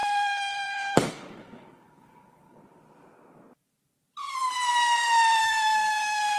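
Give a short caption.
Howling Wolf SP906 whistling stick rockets.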